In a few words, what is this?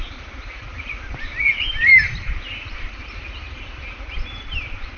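birds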